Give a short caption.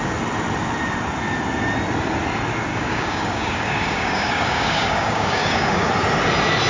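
Airbus A320 jet airliner on final approach passing low overhead: the engine roar and whine build.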